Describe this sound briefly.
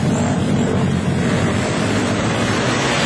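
Flat-track racing motorcycle engines running loud and without a break, their pitch rising and falling as the throttles open and close.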